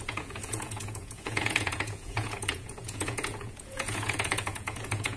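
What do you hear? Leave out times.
Antique wooden spinning wheel running while plying two strands of wool.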